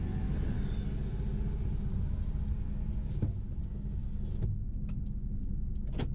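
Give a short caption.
A car on the move: steady low rumble of engine and road noise.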